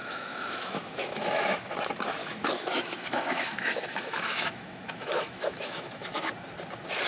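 Cardboard Loot Crate box being worked open by hand: the lid and flaps rub and scrape against the box, with irregular rustles and sharp taps, busiest in the middle and again near the end.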